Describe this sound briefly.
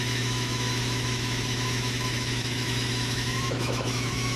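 An engine running steadily at constant speed.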